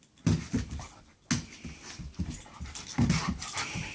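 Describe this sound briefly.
A dog panting and sniffing as it paws and noses at its toys on the floor.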